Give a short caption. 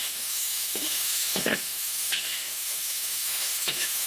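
Sliced shallots and garlic sizzling in hot oil in a steel wok, with a steady hiss, while a metal spatula stirs them, scraping and clinking against the pan again and again.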